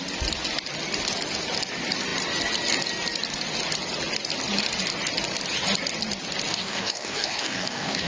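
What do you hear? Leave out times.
Steady rain falling, an even hiss.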